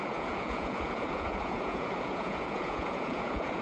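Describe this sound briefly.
Shallow snowmelt creek running over rocks: a steady, even rush of flowing water.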